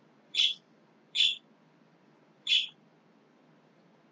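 A small bird chirping: four short, high chirps spread over about three seconds.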